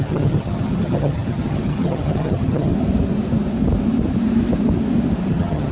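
Wind buffeting a phone microphone carried in a shirt pocket, a loud low rumble with scattered crackles and knocks. A low steady hum comes in about one and a half seconds in and fades out near the end.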